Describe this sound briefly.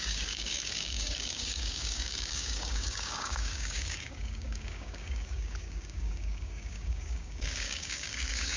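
Remote-control centipede toy crawling on concrete: a steady crackling whirr of its small motor and plastic legs.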